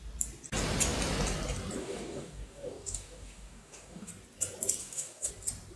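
Small metal parts clicking and clinking in the fingers as a screw is fitted into a small metal fitting. A soft rustling noise comes about half a second in, and a run of light clicks follows later.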